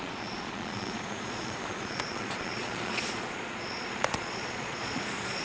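An insect, cricket-like, chirping in a steady high-pitched rhythm about twice a second over an outdoor hiss. A few short clicks come near the middle.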